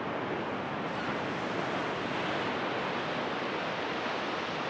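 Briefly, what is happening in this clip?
Ocean surf breaking and washing up the sand in a steady rush of water.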